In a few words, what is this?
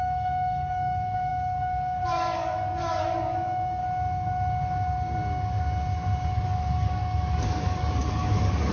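passing train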